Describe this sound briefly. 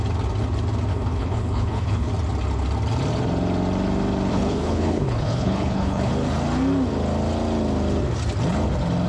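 Formula offroad car's engine running at a steady low speed.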